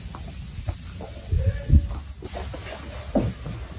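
Footsteps and handling noise over a low steady rumble, with a few dull thumps near the middle.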